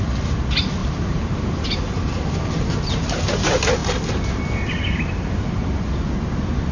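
A pigeon's wings flapping as it takes off, a quick flurry of wingbeats about three and a half seconds in. Two short high bird chirps come in the first two seconds.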